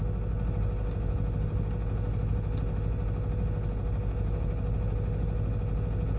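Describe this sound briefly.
A small sailboat's inboard engine running at a steady speed under way: a constant, even low drone with a steady higher hum above it.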